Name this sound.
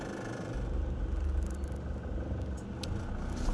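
car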